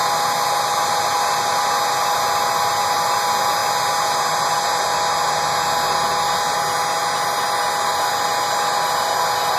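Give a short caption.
Electric heat gun running steadily, its fan blowing air with a steady whine over the rush, as it shrinks heat-shrink tubing over a soldered wire splice.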